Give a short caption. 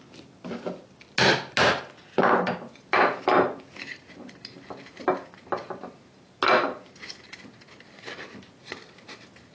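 Hand tools working hardwood dovetail joints: short, sharp scratching strokes of a marking knife scoring the wood.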